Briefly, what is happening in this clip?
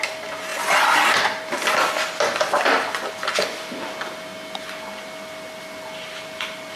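A paper trimmer cutting a sheet of patterned scrapbook paper. There is a sharp click.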